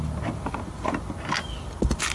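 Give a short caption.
Scattered light clicks and knocks of hands working at a pickup truck's seat base and plastic interior trim.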